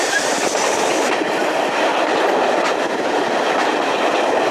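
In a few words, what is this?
steam train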